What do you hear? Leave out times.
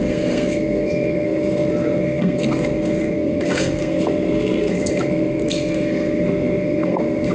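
Eating by hand from a steel plate: fingers squishing and mixing rice, with chewing through a full mouth. A few short sharp clicks come at intervals.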